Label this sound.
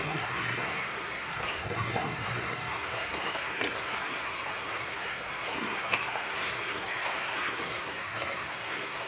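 outdoor ambience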